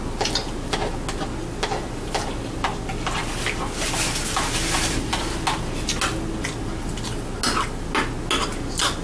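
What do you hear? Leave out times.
Metal spoon and utensils clicking and scraping against plastic bowls and a plate while eating.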